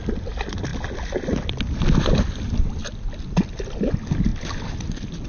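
Water splashing and sloshing at the surface as a hooked brook trout thrashes close to the bank while being played in on a fly rod, in irregular bursts.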